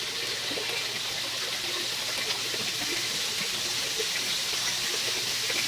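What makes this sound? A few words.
sizzling meat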